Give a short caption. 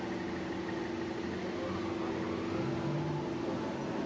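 Car engines running in a street as cars roll slowly past: a steady drone over a dense background din.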